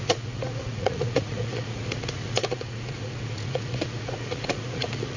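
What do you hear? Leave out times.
A dog gnawing a buffalo-horn chew.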